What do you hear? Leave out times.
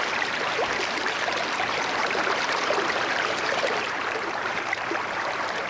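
Fast-flowing Salmon River running over riffles and rapids: a steady, even rush of water.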